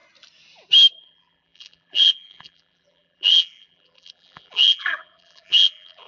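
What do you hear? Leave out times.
Grey francolins calling.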